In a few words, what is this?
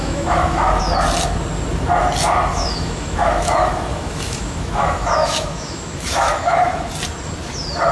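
dog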